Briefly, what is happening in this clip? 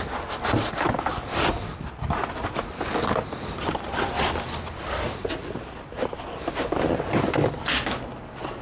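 Cardboard packaging being handled: a laptop's inner cardboard box lifted out of its shipping carton and foam packing.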